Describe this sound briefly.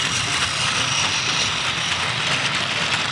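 Plarail battery-powered toy trains running on plastic track: a steady motor whine with the rattle of plastic wheels and freight cars over the rails.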